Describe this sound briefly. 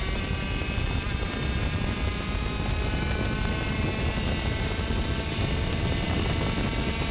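Two-stroke racing kart engine at race pace, heard onboard: its high-revving note climbs as it accelerates and falls away into corners.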